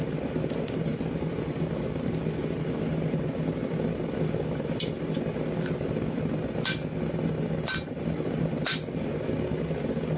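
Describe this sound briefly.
Hammer blows on a handled drift set in the glowing steel of a pipe tomahawk head on an anvil. Each strike is a sharp metallic clink with a short ring.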